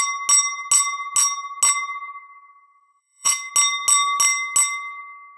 Sound effects > Objects / House appliances
knife-tapping-wine-glass
A metal knife tapping a wine glass. Recorded with Zoom H6 and SGH-6 Shotgun mic capsule.